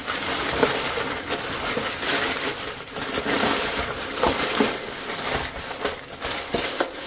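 Sheets of recycled packing paper being crumpled by hand and stuffed into a cardboard postal box as cushioning, a dense crackling rustle with many small sharp crackles.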